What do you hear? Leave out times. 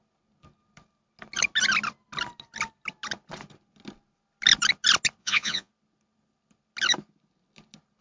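Clicks, scrapes and rattles of plastic parts being handled as a portable power station's fan unit is fitted back in.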